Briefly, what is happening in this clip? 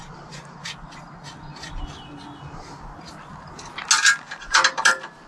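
12 mm ratcheting wrench clicking as a bolt on the sawmill's steel sawhead is snugged up: light scattered clicks.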